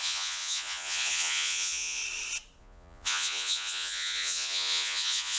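Compressed-air blow gun blasting over the valve guides of a Toyota 1NZ-FE cylinder head, clearing off leftover bits of old valve-seal rubber. There are two long hisses of about three seconds each, with a short break between them.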